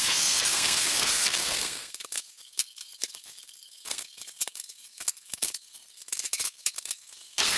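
Angle grinder cutting steel, then winding down about two seconds in. Several seconds of light metallic clinks and taps follow as the steel piece is handled on the workbench, and the grinder starts again suddenly near the end.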